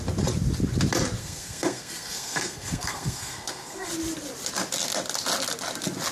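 Knife cutting through the crisp crackling skin of a spit-roasted suckling pig: a run of sharp crunches and cracks, thickest near the start and again about four and a half seconds in.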